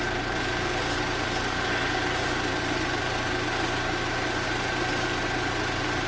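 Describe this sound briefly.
Steady machine drone with a low hum and a high whine, unchanging throughout.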